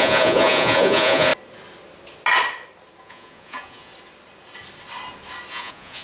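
Hacksaw cutting a thin sheet-metal vise cover, in quick, even back-and-forth strokes that stop abruptly a little over a second in as the cut finishes. A single sharp knock follows about a second later, then faint handling noises.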